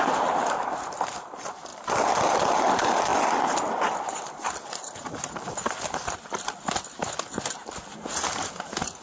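Body-worn camera being jostled and brushed as the officer moves: two loud stretches of rubbing and rustling against the microphone, the second cutting in suddenly about two seconds in, then a run of light, irregular knocks and footfalls.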